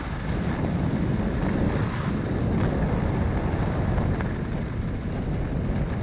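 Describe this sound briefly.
Wind buffeting a GoPro Hero 6 action camera's microphone as a steady, fluttering low rumble, over the hiss of skis sliding on snow.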